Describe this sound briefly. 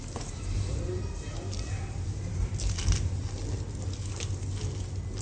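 Hands crushing reformed gym chalk shapes: dry chalk crunching and crumbling into powder in irregular bursts.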